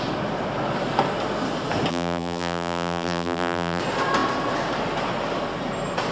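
Steady machinery din of a motorcycle assembly line, broken by scattered short clicks and clanks of tools and parts.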